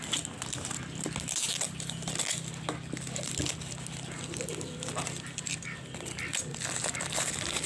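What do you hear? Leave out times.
Black plastic parcel wrapping being slit with a box cutter and pulled off a cardboard box.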